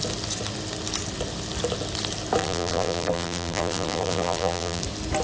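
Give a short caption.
Pork pieces and potatoes dry-frying in their own rendered fat in a nonstick pan, sizzling and crackling steadily. A wooden spatula stirs and scrapes them against the pan now and then.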